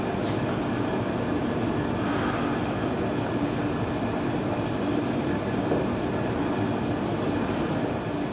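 Steady low hum and hiss of room tone, with a few faint light ticks.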